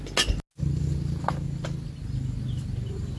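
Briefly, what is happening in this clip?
Metal parts of folding camp furniture clinking and clacking as a chair and table are unfolded and set up. The sharp knocks come in scattered strikes.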